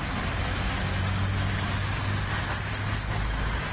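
Water jet from a hose spray nozzle hitting the fins of a car air-conditioning evaporator core, a steady hiss, rinsing cleaning chemical off the dirty coil. A low steady hum runs underneath.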